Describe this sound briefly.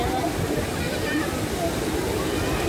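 Swimming-pool ambience: a steady rush of water with many voices chattering and calling in the background.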